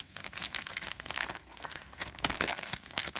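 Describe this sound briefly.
Foil wrappers of Panini Prizm basketball card packs crinkling as they are handled and torn open, in quick irregular crackles.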